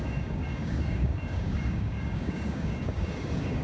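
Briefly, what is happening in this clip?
Double-stack intermodal container train passing close by: steady rumble and clatter of its wheels on the rails, with a faint steady high whine over it and occasional short high ticks.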